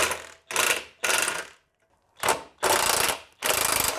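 Ratchet with a 12 mm socket undoing the exhaust flange nuts, in six short bursts of rapid ratcheting clicks with brief pauses between them.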